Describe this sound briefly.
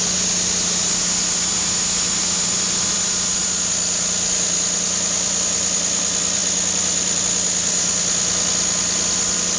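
Lexus IS300's 3.0-litre 2JZ-GE inline-six idling steadily on a cold start.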